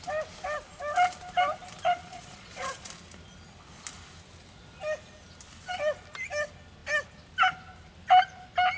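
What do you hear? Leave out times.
Beagles baying in short, high yelps.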